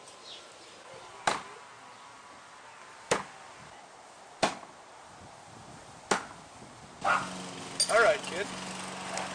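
Four thrown knives striking a wooden board fence one after another, each a sharp single thunk, spaced about one and a half to two seconds apart.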